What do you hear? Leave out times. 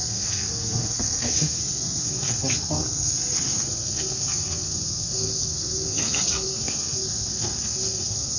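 Steady high-pitched drone of an insect chorus, unbroken throughout.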